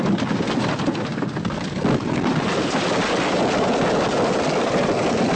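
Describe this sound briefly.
Tornado winds and driving rain rushing against a building.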